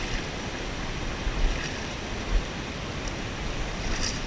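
Steady rush of river water running over rock, with a few faint clicks and low bumps on the microphone.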